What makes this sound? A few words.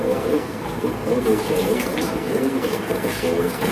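water splashing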